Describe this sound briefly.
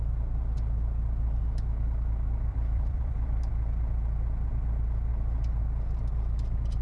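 Volvo B10BLE bus's horizontal six-cylinder diesel engine idling steadily, a constant low rumble.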